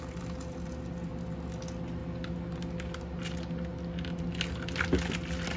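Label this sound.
pouring water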